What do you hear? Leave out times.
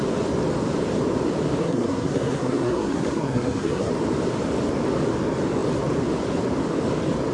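Steady rush of river water running over rapids.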